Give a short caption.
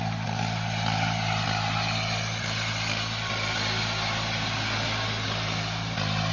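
Eicher 480 tractor's diesel engine running steadily under load as it pulls a rotavator through wet paddy-field mud, its note shifting slightly now and then.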